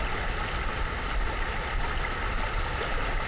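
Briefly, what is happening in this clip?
Steady rush of a shallow river flowing over riffles.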